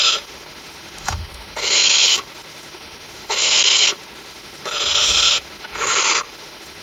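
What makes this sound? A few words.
barn owl chick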